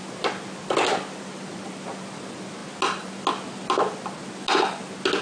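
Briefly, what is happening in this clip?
A plastic baby spoon tapping and banging on a plastic high chair tray and plate, in quick runs of three to six sharp taps with short pauses between them.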